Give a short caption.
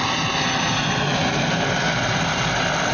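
Large scale radio-controlled Lama model helicopter flying close by: a steady high whine from its drive over the rough beating of the main rotor.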